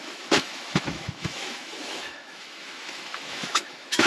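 Scattered knocks and clunks of people and gear shifting about inside a fabric ice-fishing shelter, over a steady hiss: a sharp knock about half a second in, a quick cluster of taps about a second in, and one more near the end.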